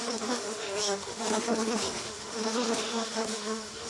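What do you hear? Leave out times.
Carpathian honeybees buzzing around their hives, a steady low hum, with scattered clicks and knocks over it.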